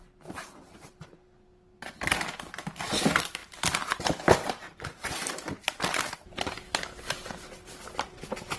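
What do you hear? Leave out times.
Plastic packets of hotteok mix crinkling and tearing open, and the dry mix pouring and rustling into a glass bowl. Later there are a few light taps of a small spoon stirring in a glass measuring cup, over a low steady hum.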